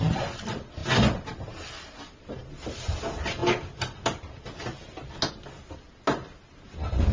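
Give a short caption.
Irregular knocks and taps on wood as a new base board is worked into a caravan's plywood wardrobe compartment.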